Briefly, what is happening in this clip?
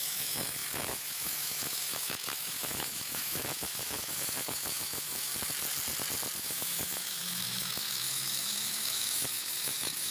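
Electric angle grinder with an abrasive disc sanding rust and old paint off a steel motorcycle swing arm, running loudly and steadily.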